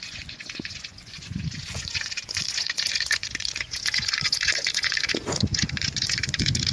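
Oil heating in a black iron kadai over a wood fire, sizzling with dense, fine crackles that grow louder. There are a few low knocks.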